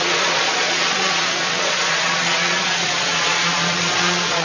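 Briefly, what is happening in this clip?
Quadcopter's electric motors and propellers running in a hover: a steady whirring hum with several tones that shift slightly in pitch as the motors adjust.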